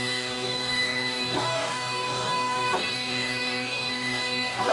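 Stepper motors of a Sieg KX1 CNC machine whining in steady tones as they drive a drag knife along the cutting path through laminated film, the pitch shifting at about one and a half, two and a half and four and a half seconds in as each move changes.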